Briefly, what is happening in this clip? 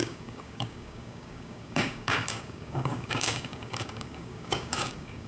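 Hard plastic phone holster belt clip being handled and turned over on a tabletop: irregular clicks and knocks with stretches of scraping.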